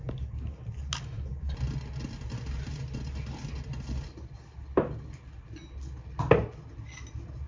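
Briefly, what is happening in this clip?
Metal spoon clinking against a glass bowl while stirring a frothy yeast batter.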